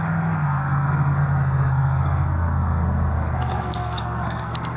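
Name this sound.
vehicle engine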